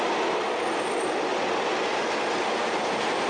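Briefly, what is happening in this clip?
A train hauled by an electric freight locomotive passing close by at speed: a loud, steady rush and rumble of the wagons' wheels on the rails.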